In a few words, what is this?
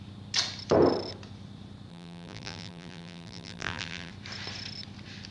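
duct tape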